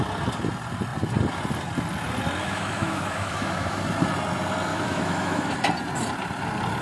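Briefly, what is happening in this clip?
Kubota M6040 tractor's four-cylinder diesel engine running under load as its front blade pushes soil. A higher whine wavers above the engine note, and there are a few sharp knocks along the way.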